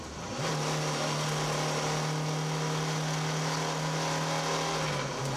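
Škoda Fabia RS TDI rally car's turbodiesel engine heard from inside the cabin under hard driving: the engine note jumps up about half a second in, holds steady revs, then drops back in pitch shortly before the end, with road and tyre noise throughout.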